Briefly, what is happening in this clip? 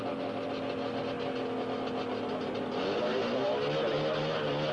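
Racing snowmobile two-stroke engines running.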